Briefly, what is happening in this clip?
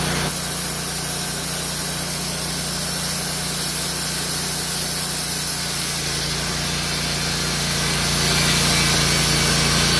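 Wood-Mizer LT15 GO portable band sawmill running, its band blade cutting lengthwise through a large log.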